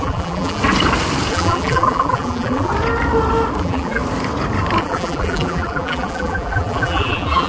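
A flock of backyard hens clucking softly as they feed, with a run of quick clucks about three-quarters of the way through and a few sharp clicks.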